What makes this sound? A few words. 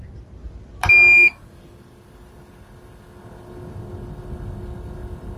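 fish flasher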